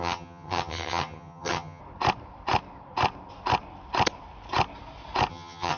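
Footsteps of an airsoft player moving at a quick pace, about two steps a second, with gear rattling on each step. Two sharper clicks stand out, one a little before one and a half seconds in and one about three and a half seconds in.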